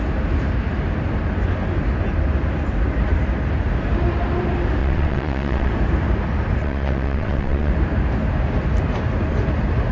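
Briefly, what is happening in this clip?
Afrosiyob high-speed train, a Spanish-built Talgo electric trainset, running slowly past below along the station tracks.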